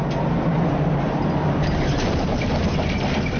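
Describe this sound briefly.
Cabin noise of an Ikarus EAG E94 bus with its Scania diesel engine running: a steady engine drone under rattling interior noise.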